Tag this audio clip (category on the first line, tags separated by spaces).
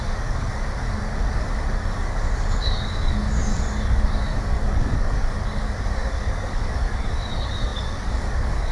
Soundscapes > Nature
phenological-recording meadow